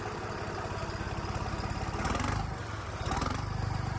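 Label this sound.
tractor engine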